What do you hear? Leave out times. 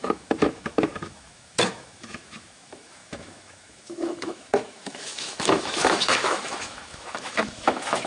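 Irregular plastic clicks and knocks with bursts of rustling as a radial engine air filter is worked by hand into the slot of a Ford Focus Mk3's plastic air filter housing.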